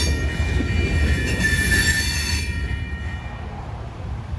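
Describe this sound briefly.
Train wheels squealing against the rails as the cars roll past.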